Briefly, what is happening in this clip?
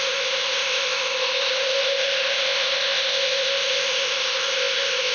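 A high-revving power tool cutting metal, running steadily with its pitch dipping and recovering slightly as it is loaded.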